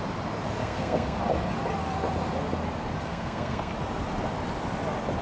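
Wind noise on the microphone over a steady low rumble of distant engines.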